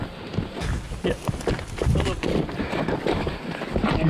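Heifers stepping and shuffling on a farm track as they are sorted, with irregular hoof knocks and scuffs, and a brief shout from one of the people herding them.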